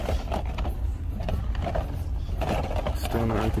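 Carded action figures in plastic blister packs rustling and clacking as a hand flips through them on a peg hook, a string of quick crinkles and clicks. A steady low hum runs underneath.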